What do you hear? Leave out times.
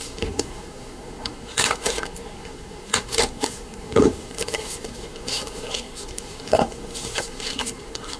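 A Panini Immaculate Football card box being unwrapped and opened.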